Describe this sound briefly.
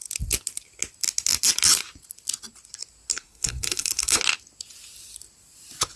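Printed plastic wrapper being picked at and peeled off a plastic capsule ball: scattered short crinkles and small rips.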